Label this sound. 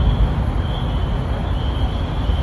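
thunder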